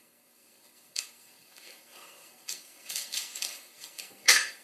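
French bulldog puppy nosing at the plastic bag lining a wicker basket: scattered crinkling and rustling of the plastic, with the loudest sharp rustle near the end.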